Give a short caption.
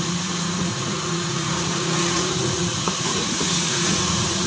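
Chicken pieces sizzling as they fry in oil and onion-tomato masala in a metal pot, stirred with a wooden spoon that knocks against the pot now and then. This is the bhuna stage, searing the chicken in the masala.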